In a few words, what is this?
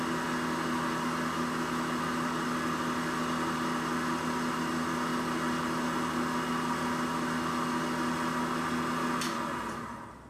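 valve grinder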